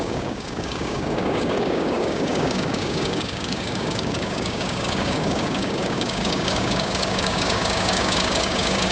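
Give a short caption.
Diesel locomotive passing over a road level crossing, its engine and train running loudly throughout.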